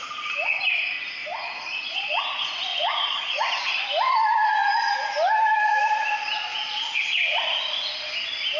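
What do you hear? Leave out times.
Several birds calling and chirping over one another: repeated short upward-sweeping calls and clear whistled notes, over a steady high hiss.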